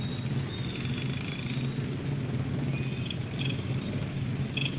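Motor vehicle engines running steadily in slow traffic: a continuous low engine hum, with a few short faint high chirps about three seconds in and again near the end.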